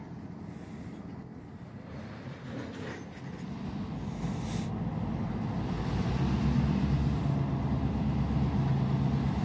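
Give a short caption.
Freight train of loaded tank cars rolling slowly past, with scattered clicks from the wheels on the rail joints.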